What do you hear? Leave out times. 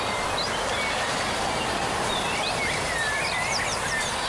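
Small songbirds chirping and singing in short, scattered phrases and trills.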